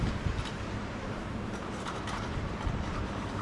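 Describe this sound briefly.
Wind buffeting the microphone over a steady outdoor wash of sound.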